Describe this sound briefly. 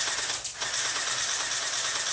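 Battery-powered ZeHua M249 SAW V4 gel blaster firing full-auto.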